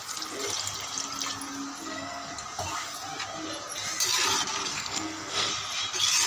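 Water poured from a jug into a clay pot of thick tamarind fish curry, running and splashing into the liquid, then the curry stirred with a metal slotted ladle, with short rough scraping spells about three and a half seconds in and near the end.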